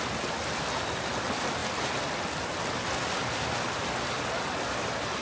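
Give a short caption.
Steady rushing and churning of water thrown up by the propeller of a Mercury Avator 7.5e electric outboard running under power, with a faint steady low hum underneath.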